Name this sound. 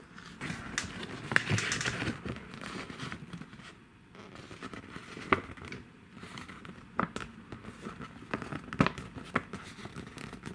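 paper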